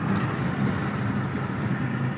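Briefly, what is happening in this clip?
A car driving, with a steady low rumble of engine and road noise heard from inside the cabin.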